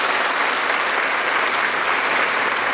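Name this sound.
applause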